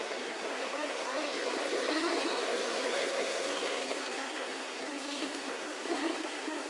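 Small engine of a motorcycle-based tuk-tuk running steadily as it drives along the street.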